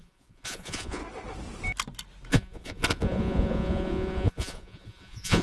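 A run of sharp clicks and knocks, then a car engine starting and revving with a rising pitch for about a second before cutting off suddenly.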